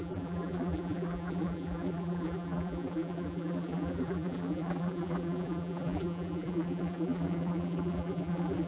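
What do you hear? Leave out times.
Boeing 777-200ER's jet engines running at low taxi power, heard inside the cabin over the wing: a steady hum with a low drone over an even rushing noise.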